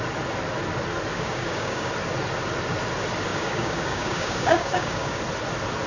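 White wine poured from a bottle into a hot enamelled cast-iron pot of sauerkraut, sizzling, over the steady whoosh of a running kitchen range hood. A short clink about four and a half seconds in.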